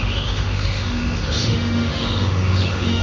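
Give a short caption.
Small birds chirping in short, scattered high notes, over a low steady hum.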